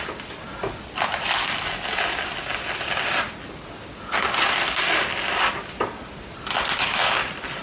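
Wire-toothed wooden hand cards brushing sheep's wool, soft scratchy strokes in three runs of about two seconds each, as the wool is carded fluffy.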